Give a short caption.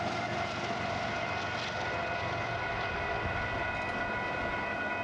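Double-stack intermodal freight train rolling through a grade crossing, its wheels clattering over the rails, with the crossing signal bells ringing.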